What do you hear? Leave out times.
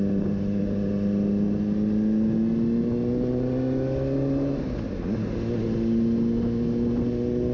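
Honda CBR600RR's inline-four engine running under way.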